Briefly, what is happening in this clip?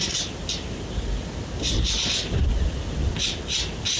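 Pastel pencil scratching on Pastelmat paper in short, quick strokes, laying in fur.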